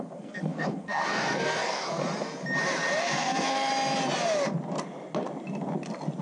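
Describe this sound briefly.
Cordless drill/driver backing out the screws of a steel strap hinge fixed across a horse's cracked hoof.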